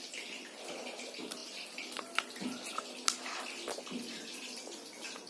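Steady hiss with a few sharp lip smacks and clicks as a child licks a pink drink off a finger and sips from a small plastic cup, two of them standing out about two and three seconds in.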